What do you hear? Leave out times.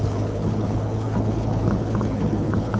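Open-top 4x4's engine running steadily at low speed as it crawls along a rough dirt trail, with scattered light clicks and rattles from the body over the bumps.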